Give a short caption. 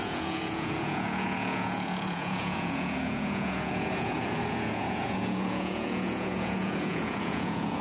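A field of pure stock race cars running at racing speed on a short oval, several engines sounding together. Their pitch rises and falls as the cars come through the turn and pass.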